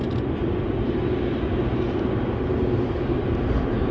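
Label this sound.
jet engine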